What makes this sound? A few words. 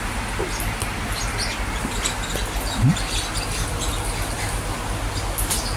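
dog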